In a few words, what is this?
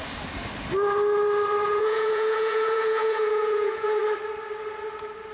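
steam whistle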